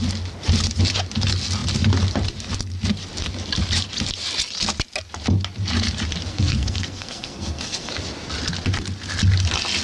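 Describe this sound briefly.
Stiff polypropylene broom bristles rustling and crackling under gloved hands as copper wire is threaded and pulled tight around them, with a dense run of small clicks and scratches.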